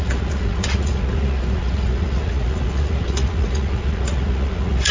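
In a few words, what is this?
power drill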